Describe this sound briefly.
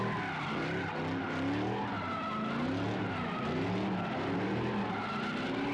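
Cars drifting and spinning donuts: tires squealing in a long, continuous screech while the engines rev up and down over and over.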